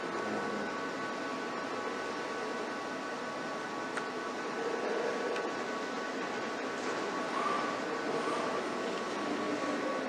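Mitsubishi Electric robot arm and its pallet conveyor cell running: a steady mechanical hum with faint steady whine tones. There is a light click about four seconds in.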